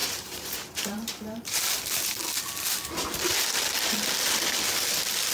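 Plastic bags and plastic-wrapped clothing crinkling and rustling as they are handled, starting about one and a half seconds in and going on in irregular bursts.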